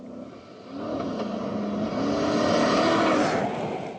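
A Ford Crown Victoria's V8 driving hard on a dirt road toward and past close by, its engine note rising and falling twice over the rush of tyres on dirt. It grows louder from about a second in and is loudest around three seconds in.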